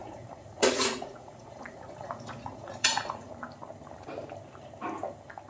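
A metal spatula and spoon clinking and scraping against a kadai of fish curry as the fried fish pieces go into the gravy: about four short clinks, the loudest about half a second in.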